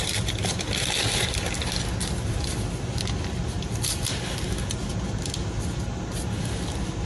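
Steady low room hum with scattered light clicks and rustling, the fullest rustle about a second in and a few sharp ticks around three to four seconds in.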